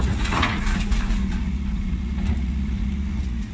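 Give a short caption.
Dennis Elite 6 bin lorry running, its engine and bin-lift hydraulics making a steady hum that steps up and down in pitch as the Terberg OmniDEL lift works. About six loud clattering bangs break the hum as black wheelie bins are tipped and knocked on the lift and waste drops into the hopper.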